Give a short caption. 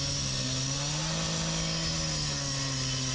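Two-stroke gas cut-off saw (concrete saw) being pull-started with several sharp yanks.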